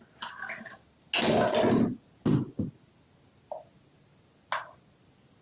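African grey parrot knocking and rattling its plastic toys on a bathroom countertop: a few short knocks and rattles, the loudest about one to two seconds in.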